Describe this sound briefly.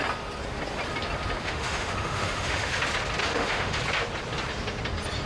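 Heavy diesel earthmoving machinery working: a Hitachi excavator and an articulated dump truck running steadily with a metallic clatter.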